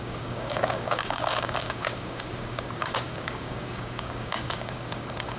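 A 2017 Panini Contenders football card pack wrapper being torn and peeled open by hand: faint, scattered crinkles and crackles, busiest in the first half.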